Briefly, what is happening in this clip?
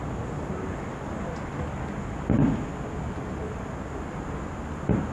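Fireworks going off.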